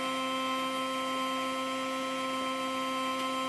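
Latherking hot-lather machine's motor running with a steady hum while it pushes out lather, freshly repaired and running fast like new.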